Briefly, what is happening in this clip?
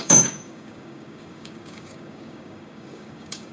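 Handling of soft aquarium airline tubing and a small plastic fitting.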